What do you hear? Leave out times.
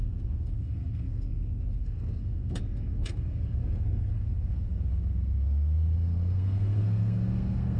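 1957 Ford Thunderbird's Y-block V8 running under way.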